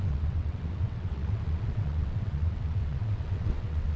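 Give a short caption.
Wind rushing over a GoPro action camera's microphone on a moving bicycle: a steady low rumble.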